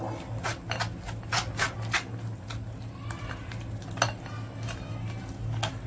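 Irregular clicks and light knocks of a stainless steel mesh strainer as ripe custard apple pulp is pressed and rubbed through it by hand to separate out the seeds.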